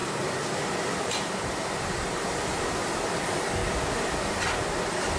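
Noodles stir-frying in a wok over a gas burner: a steady hiss from the flame and the frying, with a metal spatula clinking against the wok twice, about a second in and again near the end.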